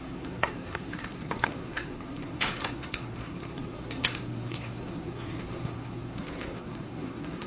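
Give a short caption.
Cat chewing and crunching food taken from chopsticks, with scattered light clicks and small clusters of taps from the chopsticks and the plastic bowl, over a steady low room hum.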